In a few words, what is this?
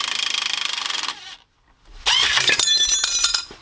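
impact wrench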